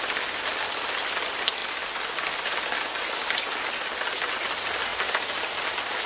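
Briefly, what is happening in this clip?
Steady hiss of water, rain or rushing creek water in a forest.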